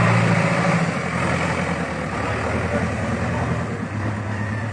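JCB backhoe loader's diesel engine running steadily as the machine drives past close by.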